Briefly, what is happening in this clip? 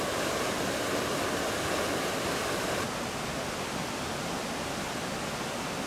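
Steady rush of white water cascading down a rocky waterfall.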